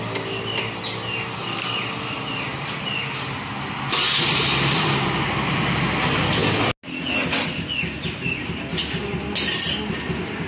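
Motor vehicle engine running, growing louder in a noisy stretch that cuts off abruptly about six and a half seconds in, followed by a few clicks and clinks.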